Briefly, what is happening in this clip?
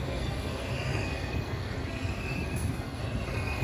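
Double-stack intermodal freight train rolling past: a steady low rumble of steel wheels on rail, with brief faint high wheel squeals now and then.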